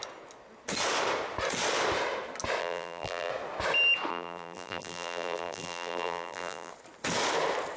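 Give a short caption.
Shotgun fire.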